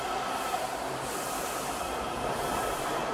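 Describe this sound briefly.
Washington Metro subway train running along a station platform: a steady rolling rumble with a constant whine.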